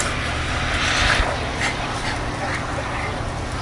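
Two dogs play-fighting, with growling and snarling that is loudest about a second in.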